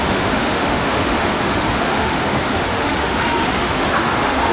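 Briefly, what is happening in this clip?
Steady rush of water pumped over an indoor standing-wave surf simulator, with faint voices in the background.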